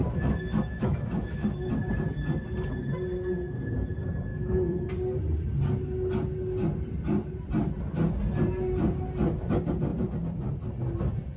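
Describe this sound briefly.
Peckett 0-4-0 steam locomotive working along the line.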